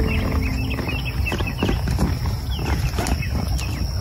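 A saddled horse standing and shifting in a grassy pasture, with a few soft knocks from its movement, over many short, high chirps.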